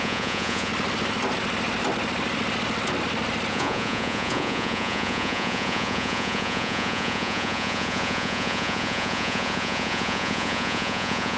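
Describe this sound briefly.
An engine running steadily at idle.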